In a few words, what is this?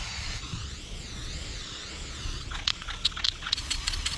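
spray paint can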